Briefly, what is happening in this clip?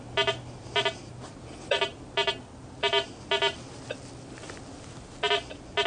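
Rutus Versa metal detector sounding short target-response beeps, mostly in pairs, as the DD23 coil is swung back and forth over test targets. The beeps are all of one pitch.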